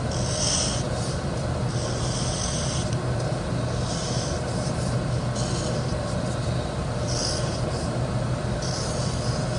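Black felt-tip marker drawing long strokes on paper: about five faint, scratchy swishes, each under a second long, over a steady low hum.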